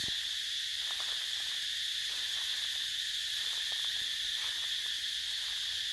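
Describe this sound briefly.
Dense insect chorus.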